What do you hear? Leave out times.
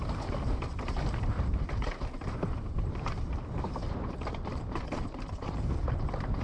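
Trek Slash 9.9 enduro mountain bike descending a trail at speed: wind rushing over the microphone and tyres rolling on dirt, with frequent clatter from the bike over bumps.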